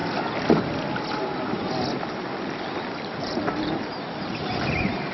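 Steady, fairly quiet hiss of river water in the open air, with a single sharp knock about half a second in.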